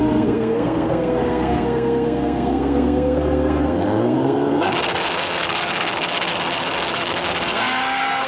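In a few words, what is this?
motorcycle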